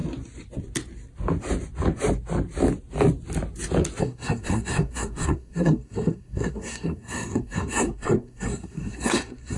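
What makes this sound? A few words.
dog scratching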